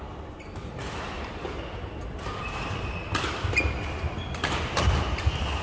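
Badminton play in a sports hall: sharp strikes of rackets on the shuttlecock, short squeaks of court shoes and dull footfall thuds, picking up about two and a half seconds in.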